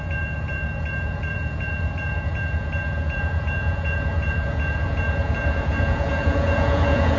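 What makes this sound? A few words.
level crossing bell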